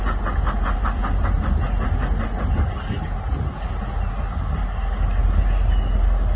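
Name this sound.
train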